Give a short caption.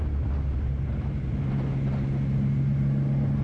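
Yamaha MT-09 three-cylinder motorcycle engine running under way, heard from on the bike. Its note holds steady but steps several times between a lower and a higher pitch as the throttle and gears change.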